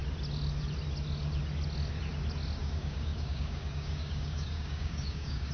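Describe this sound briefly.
A Boeing 787-8's Rolls-Royce Trent 1000 turbofans running at taxi power as the airliner rolls by.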